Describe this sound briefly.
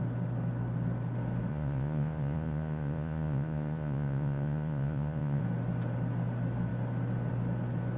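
Steady low hum inside a stationary 500 series Shinkansen car, its onboard equipment running while the train stands at the platform, with a couple of faint steady high tones over it.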